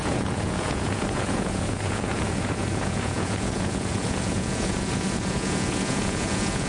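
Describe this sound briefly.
Multirotor drone's electric motors and propellers humming steadily at an even pitch, heard from the drone's own camera, with wind buffeting the microphone.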